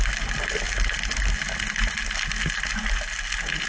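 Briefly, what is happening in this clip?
Underwater reef sound: many faint, scattered clicks and crackles over a low rumble.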